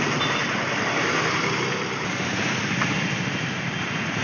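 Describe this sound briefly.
Busy street traffic.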